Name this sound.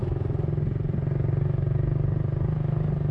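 vehicle engine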